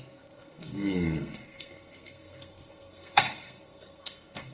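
Metal spoons clinking and scraping on plates during a meal: a few sharp clinks, the loudest about three and a half seconds in. A brief murmured voice about a second in.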